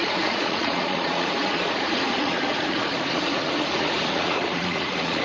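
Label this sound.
traffic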